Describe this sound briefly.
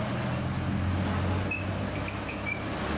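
Heavy diesel engines running steadily: a Komatsu hydraulic excavator working beside trucks passing on the road.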